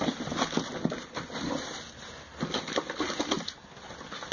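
Plastic bags and product packaging rustling and crinkling as items are handled, with scattered light clicks and taps, dying down near the end.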